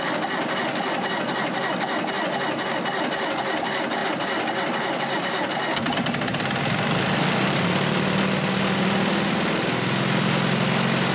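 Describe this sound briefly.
Caterpillar D6 dozer's small gasoline pony (starting) engine starting up and running steadily.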